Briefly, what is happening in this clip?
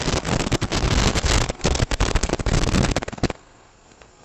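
Crackling, distorted rush of noise on the FPV quadcopter's onboard audio in flight.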